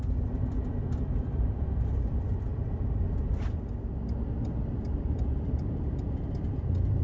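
Steady low rumble of a vehicle driving, heard from inside the cabin, with faint scattered ticks.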